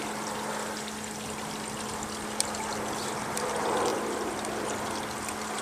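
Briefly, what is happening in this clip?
Steady running-water noise with a low steady hum underneath, from the cooling-water circulation for a distillation condenser.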